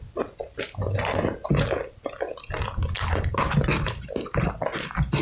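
Close-miked chewing of a soft custard-filled eclair: a bite right at the start, then irregular wet clicks and small crunches as it is chewed with the mouth closed.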